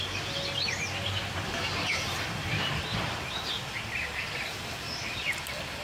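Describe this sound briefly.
Small birds chirping and calling throughout.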